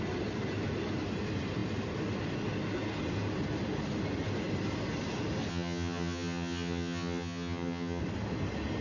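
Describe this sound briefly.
Continuous welded rail train's loaded rack cars rolling past close by: steel wheels running on the track in a steady, unbroken noise.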